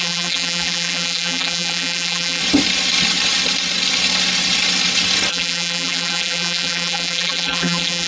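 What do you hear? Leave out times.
Hamburger patties frying with a steady sizzle, with a few faint knocks.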